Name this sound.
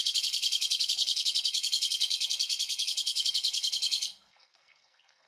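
songbird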